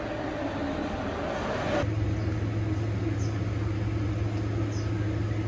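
Outdoor street noise, then from about two seconds in a steady low mechanical hum, like a motor or engine running, that starts and stops abruptly.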